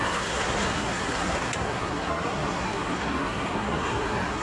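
Wind buffeting an outdoor microphone: a steady rumbling hiss, with one faint click about two seconds in.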